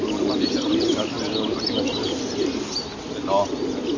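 Many racing pigeons cooing together in a transport truck's crates, a dense steady mass of overlapping coos, with short higher chirps of small birds over it.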